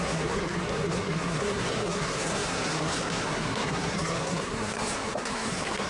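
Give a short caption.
Steady background hum and noise of a busy food stall, with scattered short knocks and clatters of cooking utensils.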